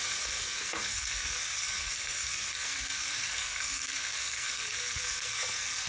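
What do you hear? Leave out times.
Chopped red onion and garlic sizzling steadily in hot oil in a pan.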